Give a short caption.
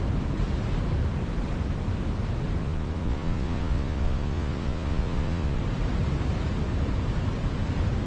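A fast river running over rocks in white-water rapids: a steady, even rush of water with no change in level.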